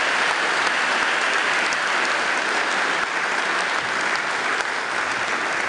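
Audience applauding steadily, a dense patter of many hands clapping, tailing off slightly near the end.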